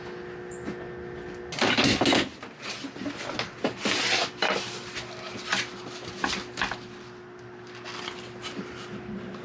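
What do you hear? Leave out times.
Vinyl floor tiles and brown paper-bag templates being handled on a wooden tabletop: scattered knocks and taps with paper rustling.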